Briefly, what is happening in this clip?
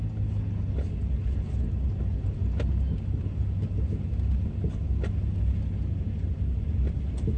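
Chevrolet Silverado pickup driving slowly over a rough, muddy trail, heard from inside the cab: a steady low drone from the truck's engine and running gear, with scattered clicks and rattles as it rolls over bumps.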